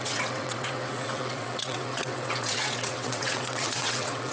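Baby's hands splashing and slapping bubble-bath water in a bathtub: an irregular scatter of small splashes over a steady low hum.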